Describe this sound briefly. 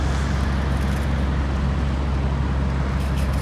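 A vehicle running with a steady low hum.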